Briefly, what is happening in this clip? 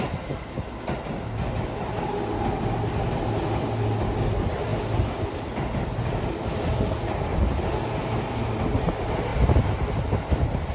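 Seibu 10000 series Red Arrow limited express, an electric train, passing through a station without stopping.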